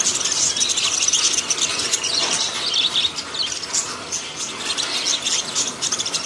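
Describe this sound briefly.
A large flock of budgerigars chattering and chirping, many calls overlapping.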